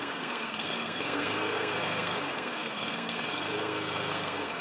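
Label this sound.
lawn mower engine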